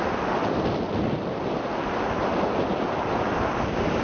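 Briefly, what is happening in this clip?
Steady rush of airflow buffeting the microphone of a camcorder taped to a hang glider's control bar, driven by the glider's airspeed in flight.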